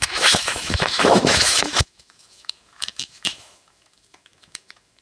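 Close handling noise: scraping and rustling as the recording device is moved over a plastic case and fabric, for about two seconds, followed by a few scattered clicks.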